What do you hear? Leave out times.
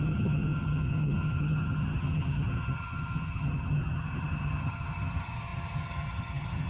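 Large radio-controlled scale EC145 helicopter in flight, converted to electric drive with a 340 KV Kontronic motor on 12S batteries.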